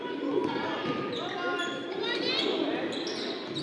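A basketball being dribbled on a hardwood gym floor during live play, with sneakers squeaking about halfway through and voices of players and spectators echoing in the large gym.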